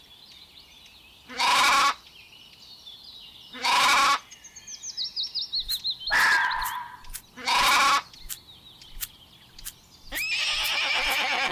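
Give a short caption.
Sheep bleating.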